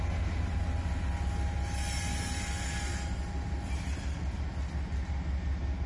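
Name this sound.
freight train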